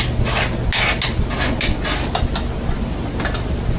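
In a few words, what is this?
jerky gun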